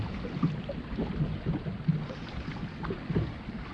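Wind buffeting the microphone, with small waves lapping and slapping irregularly against a bass boat's hull.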